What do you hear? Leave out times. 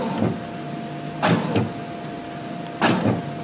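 HP Photosmart C6180 inkjet printer running a test print.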